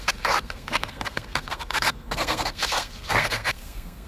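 A rapid series of short scratching, rubbing strokes for about four seconds, then only a faint steady hiss.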